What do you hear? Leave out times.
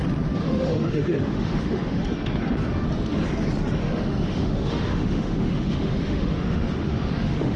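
Busy indoor ice rink heard from a body-worn camera while skating: a steady low rumble of air and clothing moving against the microphone, under the indistinct voices of the crowd of skaters.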